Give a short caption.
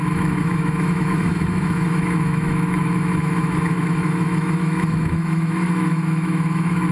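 Gaui 500X quadcopter's electric motors and propellers droning steadily in flight, heard from its onboard camera, with wind rumble on the microphone.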